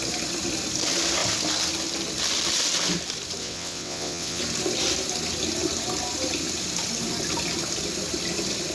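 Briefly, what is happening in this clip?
Kitchen tap running into a metal sink bowl as bunches of red grapes are rinsed under it.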